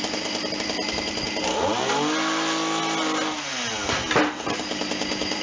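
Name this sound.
chainsaw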